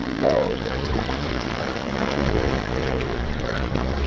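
Pool water churning and splashing as several people wade and swim around in circles to whip up a whirlpool current: a steady rushing wash with a low rumble. A short faint voice comes about half a second in.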